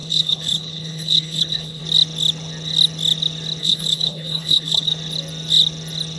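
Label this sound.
cricket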